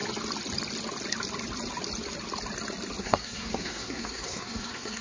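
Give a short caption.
Small forest brook trickling over rocks.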